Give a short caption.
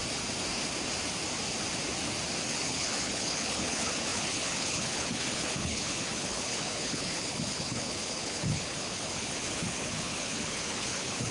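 Steady rushing noise of a muddy flood torrent.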